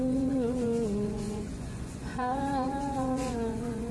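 A person humming a slow tune without words in two long, drawn-out phrases, the second starting about two and a half seconds in.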